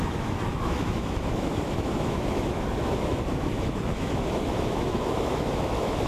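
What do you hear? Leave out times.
Heavy, steady wind rumble on the microphone of a camera on a Subaru BRZ being driven at speed, with the car's driving noise underneath.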